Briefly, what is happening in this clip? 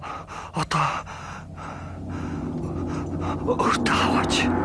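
A man gasping for breath in pain: a few sharp, laboured breaths with brief strained vocal sounds.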